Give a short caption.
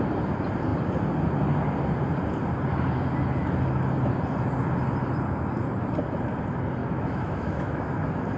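Steady outdoor background noise, an even hiss.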